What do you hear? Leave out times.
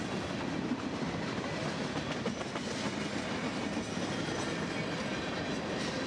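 CSX freight train of hopper and tank cars rolling past at close range: a loud, steady rolling of steel wheels on the rails.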